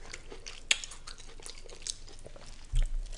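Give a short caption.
Close-miked eating: a person chewing and biting into sauce-coated seafood boil, with irregular crunches.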